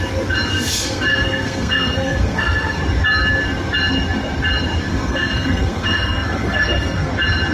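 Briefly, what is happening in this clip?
Amtrak GE Genesis P42DC diesel locomotives idling at the platform.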